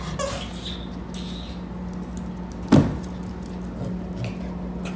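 Dogs moving about on a furry blanket and a wooden floor: light rustling and small clicks, with one sharp thump about two and a half seconds in, over a steady low hum.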